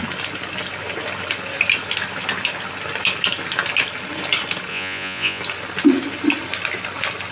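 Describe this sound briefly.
Prawn-stuffed rice-batter vadas deep-frying in hot oil over a medium flame: a faint steady sizzle and bubbling with frequent small crackles and pops.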